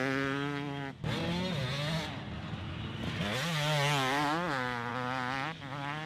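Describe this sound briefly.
Husqvarna TC300 300cc two-stroke motocross bike ridden hard, its engine revving up and falling back again and again as the throttle opens and closes.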